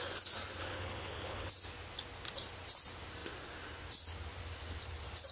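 A cricket chirping: five short, high chirps, one about every second and a quarter.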